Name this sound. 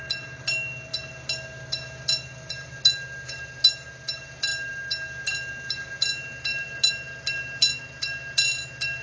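crossing bell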